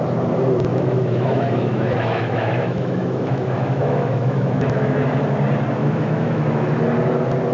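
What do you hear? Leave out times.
Engines of several small saloon race cars running together in a steady drone as they lap the track, swelling a few times as cars pass.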